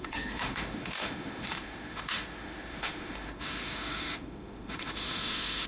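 Camera shutter sounds: about ten sharp clicks at irregular intervals, with two short whirring stretches in the second half.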